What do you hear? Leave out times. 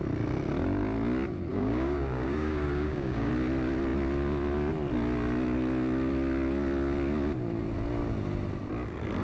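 ATV engine running under way, its revs rising and falling over and over as the quad is ridden, over a steady rushing noise.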